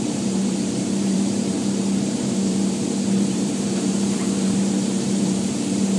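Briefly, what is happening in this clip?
Spray-foam equipment running: a steady machine hum with an even hiss, and a few short, louder hisses along the way.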